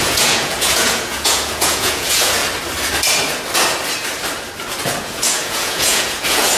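Steel longswords clashing and striking plate armour in a fencing bout, an irregular run of sharp metallic clanks several times a second, with the plates rattling as the fighters move.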